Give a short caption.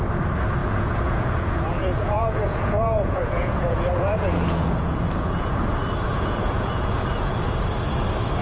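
Steady wind and road noise of riding an e-bike alongside traffic.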